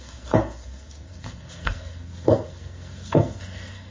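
Wooden rolling pin rolling out dough on a countertop, knocking against the surface: a series of about six dull knocks, the loudest about half a second in and again about two and a half seconds in.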